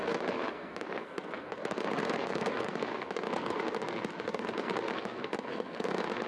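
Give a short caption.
Aerial firework shells bursting in rapid succession, with crackling stars.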